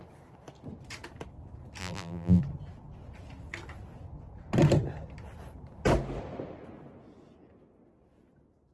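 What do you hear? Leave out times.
Gunshots at a shooting range: several sharp reports, four of them louder.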